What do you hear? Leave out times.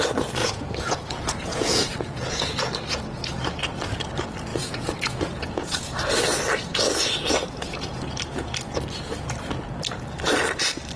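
Close-miked eating sounds: chewing and sucking spiced sheep's head meat off the bone, with irregular wet mouth sounds.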